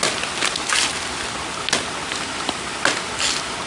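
A machete chopping into the husk of a young green coconut: three sharp chops about a second or more apart, with a few lighter taps after the first.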